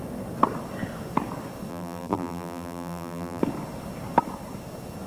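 Tennis ball struck back and forth in a rally on a grass court: five sharp, short pops roughly a second apart, over a faint hush from the crowd.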